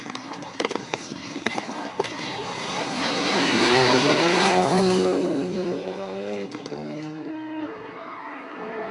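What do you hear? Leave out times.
Rally cars racing past one after another at full throttle, engines revving hard, the pitch climbing and dropping at each gear change.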